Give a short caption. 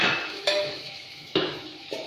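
Wooden spatula stirring and scraping granulated sugar around a nonstick pan with a little ghee: three sudden rasping strokes, each fading quickly.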